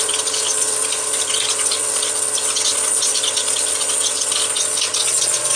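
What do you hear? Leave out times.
Homemade single-point fly cutter in a CNC mill spindle taking a 2.5-inch-wide facing pass at 3000 RPM and 25 inches per minute feed.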